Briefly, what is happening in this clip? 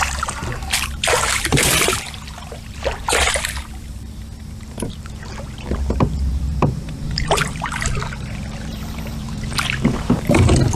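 Hooked northern pike thrashing and splashing at the water's surface beside a kayak, in irregular bursts, with scattered knocks and rattles of fishing gear against the boat.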